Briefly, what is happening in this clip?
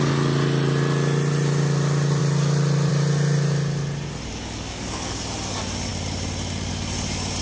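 Range Road 5032 bandsaw mill's gasoline engine running steadily under load as the band blade saws through a plum log.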